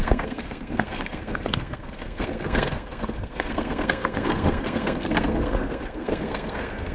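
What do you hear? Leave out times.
Mountain bike rolling downhill over loose stones and dirt: tyres crunching over rocks, with the chain and frame rattling and clicking in quick, uneven knocks.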